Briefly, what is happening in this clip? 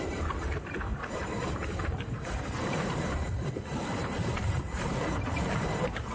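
Wind buffeting the microphone and road noise from a Harley-Davidson LiveWire electric motorcycle riding at street speed: a steady, rumbling rush with a faint high, thin tone.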